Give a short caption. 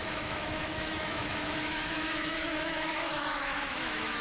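Small folding quadcopter drone's propellers whining steadily as it flies low to the ground to land.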